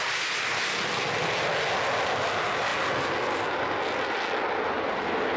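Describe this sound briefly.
Avro Vulcan B2 bomber's four Olympus turbojets at takeoff power as it lifts off and climbs away.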